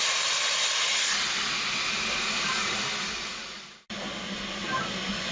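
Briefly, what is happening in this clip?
Live steam locomotive, Texas State Railroad's 1917 Baldwin 2-8-2 Mikado #30, venting steam.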